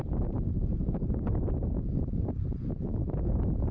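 Wind buffeting the microphone: a loud, continuous low noise that swells and dips with the gusts.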